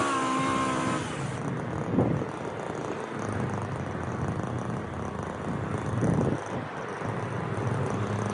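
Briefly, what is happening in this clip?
Stihl HS 82T two-stroke petrol hedge trimmer running at full revs while cutting, played at double speed.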